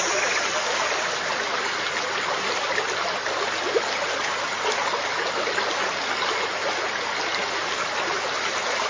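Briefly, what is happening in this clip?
Steady trickle of running water in an aquarium.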